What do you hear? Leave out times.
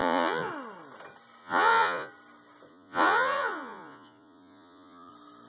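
Impact wrench ("air gun") run in about six short trigger pulls, each a whine that spins up and winds down, as it spins out brake caliper bracket bolts that have already been broken loose.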